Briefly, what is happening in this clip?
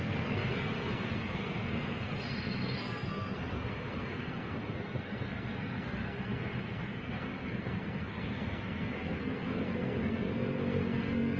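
Philippine National Railways maintenance train of track motor cars and flatcars approaching, its engines and wheels making steady train noise.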